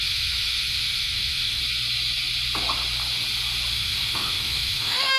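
Steady airy hiss of a suction catheter clearing a newborn's nose. Near the end the newborn starts to cry in short wavering wails.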